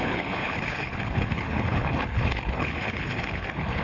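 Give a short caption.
Freefall wind rushing over a skydiver's camera microphone.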